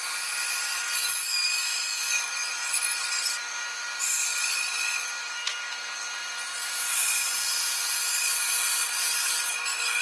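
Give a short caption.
Benchtop bandsaw cutting a hardwood blank along a curved outline: the blade hisses through the wood over a steady motor whine, the cutting noise swelling and easing as the piece is fed.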